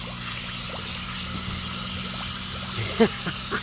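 Garden hose jetting water into a shallow muddy puddle: a steady splashing trickle. A few short, sharp sounds about three seconds in, the first the loudest.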